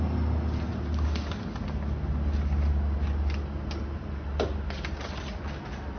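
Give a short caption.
Pit Boss smoker running with a low steady hum.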